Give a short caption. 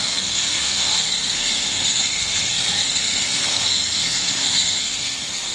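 Fischertechnik paternoster lift model running: its small electric motor whirring steadily as it drives the plastic gears and chains.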